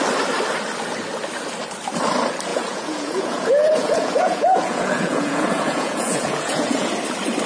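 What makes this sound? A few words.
horse splashing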